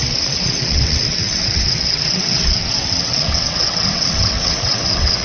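Crickets chirring in a steady, high, rapidly pulsing trill, with irregular low bumps underneath.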